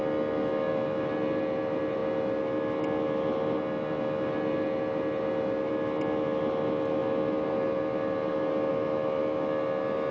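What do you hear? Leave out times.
Airbus A320-232's IAE V2500 turbofan engines running at climb power, heard from a cabin window seat beside the engine: a loud, steady drone with a strong, even hum running through it.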